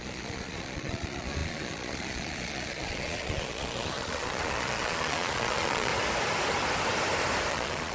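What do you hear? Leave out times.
Waterfall.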